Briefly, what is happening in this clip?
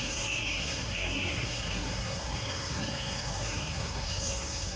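Outdoor background of insects buzzing steadily.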